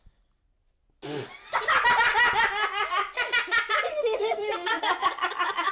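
Kids breaking into a long fit of high-pitched giggling about half a second in, the laughter coming in quick repeated bursts.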